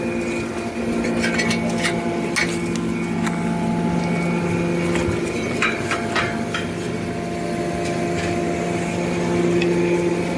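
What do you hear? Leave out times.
A steady motor or engine hum, with scattered clicks and knocks over it.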